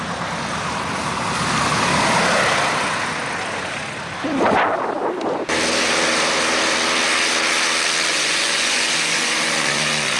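Single-engine Piper Cherokee light aircraft landing: a rushing noise swells as it comes in low and touches down. After a sudden cut about five and a half seconds in, the steady drone of its piston engine and propeller is heard as it rolls along the grass strip.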